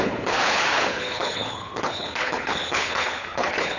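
Fireworks going off: a loud bang at the start, a dense crackle over the next second, then a rapid run of sharp bangs and pops.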